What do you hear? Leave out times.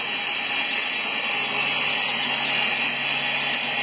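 Compressed-air paint spray gun hissing steadily.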